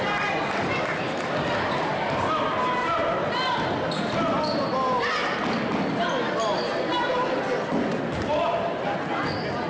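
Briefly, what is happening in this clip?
Basketball bouncing on a hardwood gym floor during live play, over steady crowd chatter from the bleachers.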